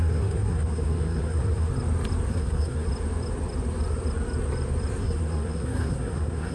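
Honeybee colony buzzing from an open, strongly populated hive: a steady, unbroken hum. A thin, steady high insect trill runs over it.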